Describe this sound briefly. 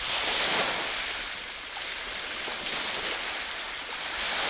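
Ocean surf: waves breaking and washing up a shore.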